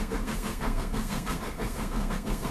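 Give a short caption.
Steam-hauled heritage passenger train running steadily along the line, heard from the coaches behind locomotive 43924, a Midland-design 4F 0-6-0: continuous rumble of wheels on rail with rapid rhythmic beating.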